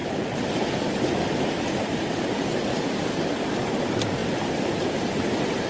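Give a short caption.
Creek water pouring over a low spillway, a steady whitewater rush.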